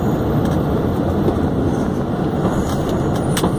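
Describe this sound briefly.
Volkswagen Constellation 24-280 truck's diesel engine running steadily as the truck drives, heard from inside the cab along with road noise.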